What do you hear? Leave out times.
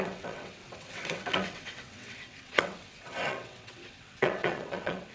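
Slotted spatula scraping and tapping in a frying pan as a pancake is worked loose and flipped.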